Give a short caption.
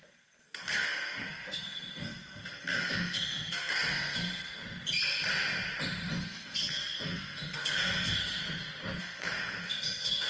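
A squash rally in an echoing court: the ball cracks off racquets and walls again and again, with quick footsteps and shoe squeaks on the wooden floor.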